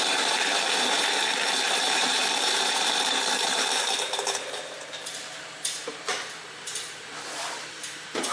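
Laboratory pellet mill crushing sunflower extraction meal, a dense grinding noise that falls away about four and a half seconds in as the last of the meal passes through the mill. A quieter hum stays, with a few sharp metal clunks and knocks as the steel collecting drawer is handled.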